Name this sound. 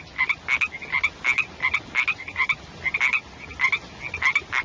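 frog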